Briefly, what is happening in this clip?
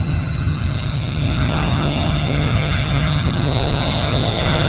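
Airbus A330-300 twin jet engines on landing approach, flying low overhead: a steady rumble with a high fan whine that rises slightly in pitch.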